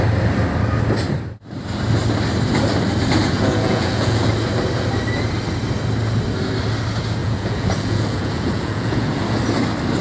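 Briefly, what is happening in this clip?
Double-stack container freight train rolling past, a steady rumble of wheels on rail joints.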